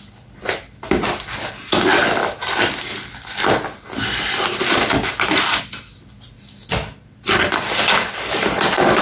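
Cardboard shipping box being handled and opened: the flaps scraping and crinkling in irregular bursts, with short pauses about three and a half seconds in and again around five and a half to six and a half seconds in, loudest near the end.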